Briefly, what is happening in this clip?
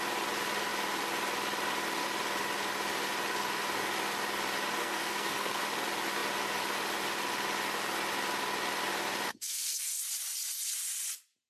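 Air compressor running steadily, a constant hum and whine under a loud hiss.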